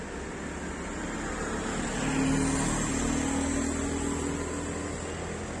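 Auto-rickshaw passing close on a wet road: its small engine's drone and the tyre hiss swell to a peak about two seconds in, then fade, over a steady wash of distant traffic.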